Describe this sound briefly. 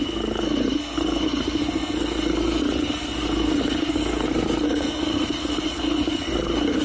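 Electric hand mixer running steadily, its wire beaters whisking cake batter in a plastic bowl, a continuous motor hum with a thin steady high whine.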